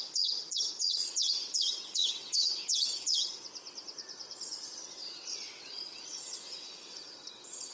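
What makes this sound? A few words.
songbird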